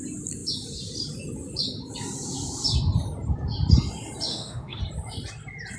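Small birds chirping, short high calls repeating throughout, over a low background rumble that swells briefly about three seconds in.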